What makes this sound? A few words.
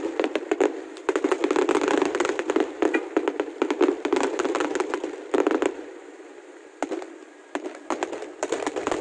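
fireworks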